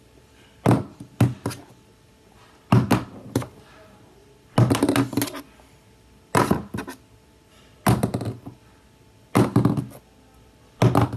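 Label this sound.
highlighter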